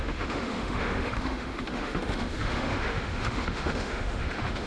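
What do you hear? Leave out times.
Mountain bike ridden down a rough freeride trail: steady rushing tyre and wind noise with constant clattering and rattling from the bike over roots and rocks.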